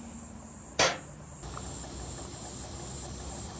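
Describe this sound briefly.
Crickets chirping in a steady high trill, with the background changing abruptly several times.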